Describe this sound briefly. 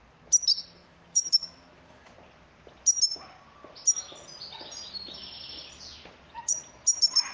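European goldfinch singing.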